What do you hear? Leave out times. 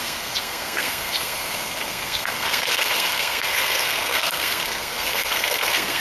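Water splashing as a pudelpointer puppy paddles through a shallow river, over a steady hiss of flowing water.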